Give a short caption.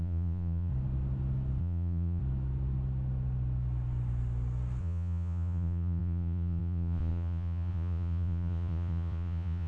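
A car being driven, its engine running steadily under road and tyre noise.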